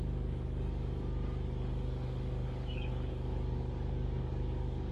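A boat's onboard generator running at a steady speed: a constant low hum that does not change.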